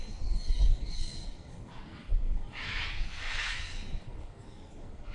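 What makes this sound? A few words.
bird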